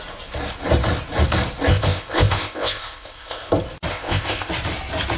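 Tabletop handling sounds of dumplings being made by hand: chopsticks scraping filling in a steel bowl, hands pressing dough, and rubbing on the table. A string of irregular dull knocks comes between about a half and two and a half seconds in.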